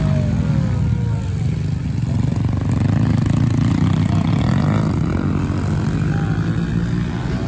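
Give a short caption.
Several small pit bike engines revving hard as the riders pass close by.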